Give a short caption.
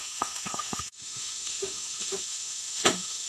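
Wooden spatula scraping and knocking in a nonstick pan as cooked rice is stirred together with chicken masala, with a few sharp taps, over a faint steady sizzling hiss from the hot pan.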